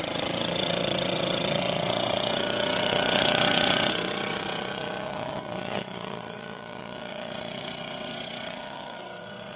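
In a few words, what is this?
generator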